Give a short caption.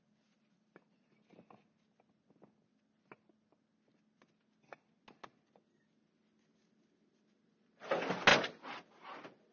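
Concrete cinder blocks being set down and shifted on top of other blocks.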